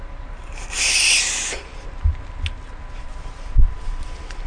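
A person drawing on a sub-ohm vape: a hiss of air pulled through the device about a second in, then a short low thump near the end as the cloud of vapour is blown out.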